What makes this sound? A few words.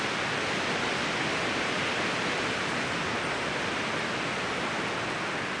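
ambient noise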